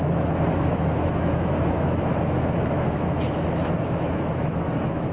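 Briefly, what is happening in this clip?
Steady roar of airliner cabin noise in flight: jet engines and rushing air heard from inside the cabin.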